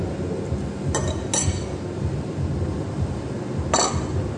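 Eating utensils clinking against a bowl during a meal: four sharp clinks spread over a few seconds, over a steady background noise.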